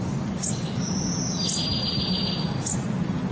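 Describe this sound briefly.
Birdsong ambience.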